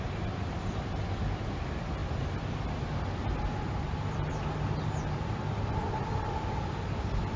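Wind blowing across an open microphone: a steady rumbling hiss with no gaps. A faint steady hum runs underneath and grows a little stronger in the second half, and a few faint high bird chirps come about halfway through.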